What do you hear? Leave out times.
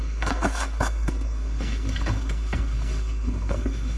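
Clicks and taps of plastic seasoning jars and lids being handled and set down on a kitchen counter.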